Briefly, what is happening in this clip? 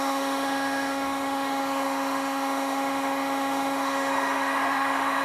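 Electric heat gun running steadily, its fan whirring with a constant hum, as it shrinks a heat-shrink sleeve over a crimped lug on a battery cable.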